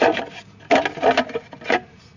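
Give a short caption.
Handling noise of plastic 3D-printer parts and wiring being fitted inside a plastic enclosure.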